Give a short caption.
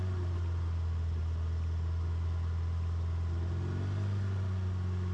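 Subaru boxer engine swapped into a VW Beetle, idling steadily and loudly.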